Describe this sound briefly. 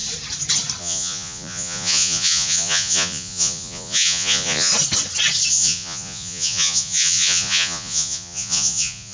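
Macaques giving repeated short, high-pitched screams and squeals in quick bunches.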